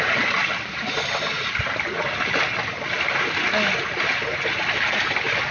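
Muddy water splashing and sloshing as a yoked pair of water buffalo wade through a flooded rice paddy dragging a wooden plough.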